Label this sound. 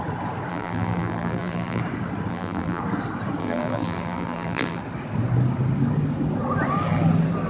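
model airplane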